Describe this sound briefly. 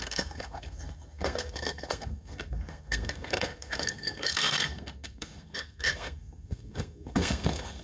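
String ties and clear tape on a cardboard packaging insert being snipped with a small blade and pulled away, with irregular snips, tearing and cardboard rustling.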